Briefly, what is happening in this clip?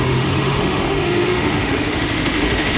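Street traffic with a motor vehicle's engine idling, a steady mechanical hum under the general bustle.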